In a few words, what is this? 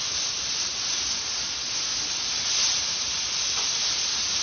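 airbrush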